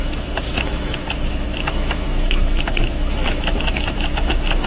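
Light, irregular small clicks and taps of a pocket watch movement being turned over and handled in a metal movement holder.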